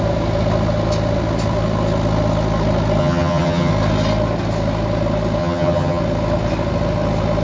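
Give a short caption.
Diesel engines of a JCB 3DX backhoe loader and a Swaraj 744 FE tractor running steadily while the loader works, with a few short knocks.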